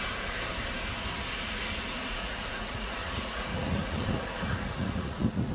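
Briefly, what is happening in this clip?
Boeing 767-300 jet engines at takeoff power, a steady dense roar as the airliner rolls, lifts off and climbs away.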